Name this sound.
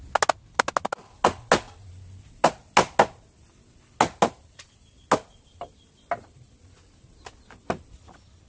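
wood knocking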